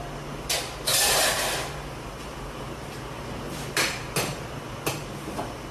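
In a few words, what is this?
spoon and wok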